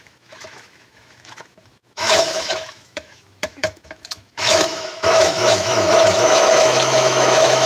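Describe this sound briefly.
Stick blender running in a plastic pitcher of soap base, blending in freshly added propylene glycol.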